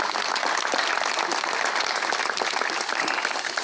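A crowd applauding: many hands clapping together steadily.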